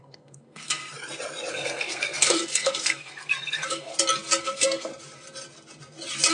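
Wire whisk scraping and clinking against a stainless steel saucepan as flour and olive oil are whisked together into a roux, starting about half a second in.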